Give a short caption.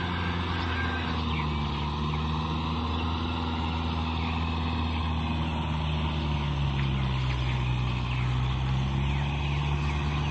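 Kubota tractor's diesel engine running steadily while it pulls a rotavator through a flooded paddy.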